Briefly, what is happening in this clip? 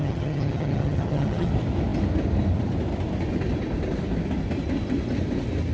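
Freight train cars (boxcars, lumber flatcars and tank cars) rolling past close by, a steady noise of steel wheels running on the rails that holds at the same level throughout.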